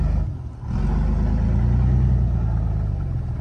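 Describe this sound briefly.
Engine of a heavily loaded modified truck working, its low note rising and falling as it labours.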